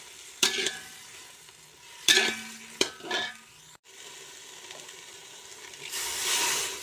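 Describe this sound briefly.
Chopped hand greens frying in oil in a metal pot, with a steady sizzle and repeated sharp scrapes and clinks as a perforated metal skimmer stirs them.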